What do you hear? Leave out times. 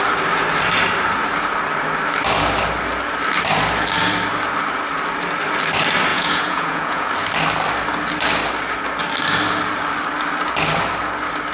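Glass marbles and small plastic balls rolling around a clear plastic funnel bowl of a toy marble run: a steady rolling whirr with frequent sharp clicks as they knock together and drop through the centre hole.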